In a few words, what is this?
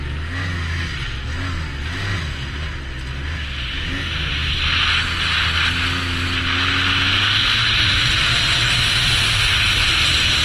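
snowmobile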